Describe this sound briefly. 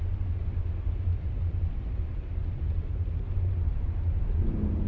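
A steady, deep low rumble, a sound-design drone under the scene.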